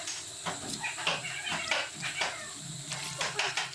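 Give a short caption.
A hand stirring rice bran into liquid in a plastic bucket, the liquid sloshing and splashing in quick, irregular strokes.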